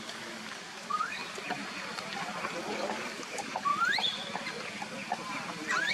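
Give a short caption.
Baby macaque crying.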